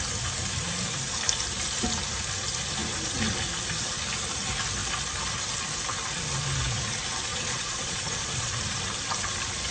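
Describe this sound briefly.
Battered shrimp deep-frying in a pan of hot oil: a steady sizzle.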